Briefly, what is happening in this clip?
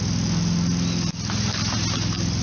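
Steady low background hum with a few faint clicks, like a cardboard box being handled.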